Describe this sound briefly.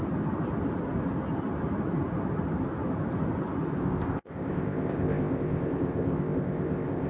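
Steady rushing cabin noise of a jet airliner in cruise flight, engine and airflow, heard from a window seat.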